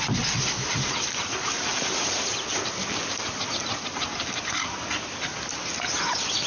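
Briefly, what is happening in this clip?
Puppies panting and moving about in long grass.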